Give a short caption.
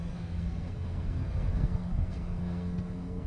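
Small 1/20-scale electric RC car (Wltoys 20409) driving around, its motor whining up and down in pitch several times as it speeds up and passes, over a constant low rumble.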